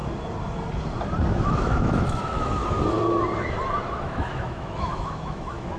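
Street traffic rumbling by, with a siren giving one long, gently falling wail from about half a second in to past the middle.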